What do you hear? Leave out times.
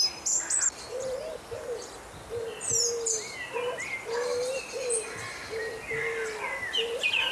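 Birdsong ambience: many birds chirping and trilling.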